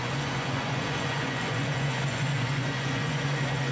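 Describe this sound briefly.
Custom 1965 Chevy C10 pickup's engine running steadily at low speed as the truck rolls slowly past.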